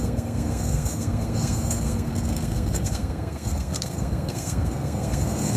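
Red fox crunching a chicken thigh bone: irregular crisp crunches about once a second over a steady low background rumble.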